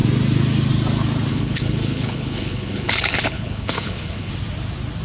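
A steady low engine hum, with a few sharp crackles about two seconds in and again around three to four seconds in.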